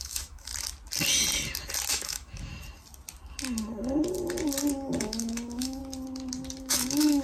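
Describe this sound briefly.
A newsstand packet's wrapper crinkling and tearing in irregular clicks and crackles as fingers pick at it to get it open.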